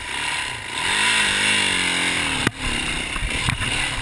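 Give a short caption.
Off-road motorcycle engine revving up and down under load on a steep, rocky climb, its pitch rising and falling in surges.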